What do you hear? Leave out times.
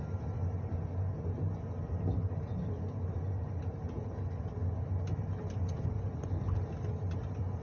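John Deere 1910G forwarder's diesel engine running steadily, heard from inside the cab while the hydraulic crane works.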